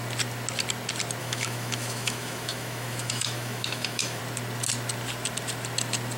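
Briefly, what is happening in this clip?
Small, irregular clicks and ticks of a precision screwdriver bit working tiny screws out of a computer mouse's circuit board, with plastic parts of the mouse being handled. A steady low hum runs underneath.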